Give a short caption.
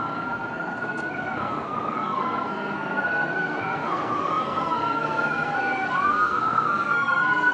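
Fire engine siren wailing in repeated sweeps, each a quick rise and a long fall, growing louder as the engine approaches.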